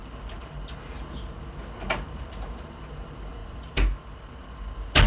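Three knocks or bumps from elsewhere in the house, a second or two apart, the last one the loudest, with a few faint clicks before them over quiet room tone.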